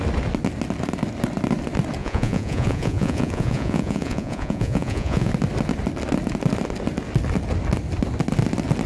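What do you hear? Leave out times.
Parente Fireworks aerial shells bursting in a finale: a rapid, nearly continuous barrage of loud bangs.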